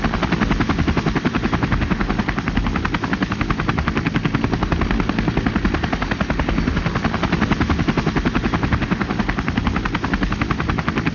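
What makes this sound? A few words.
drone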